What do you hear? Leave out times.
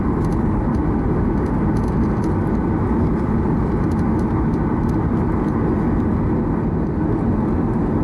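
A Boeing 737-800's CFM56 turbofan engines heard from inside the cabin while taxiing.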